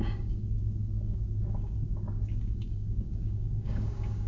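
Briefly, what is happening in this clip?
Chewing of a bologna, egg and cheese sandwich on soft bread.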